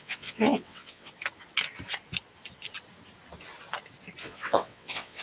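Scissors snipping through a folded wad of black paper to cut out a paper-lace design: faint, short, irregular snips.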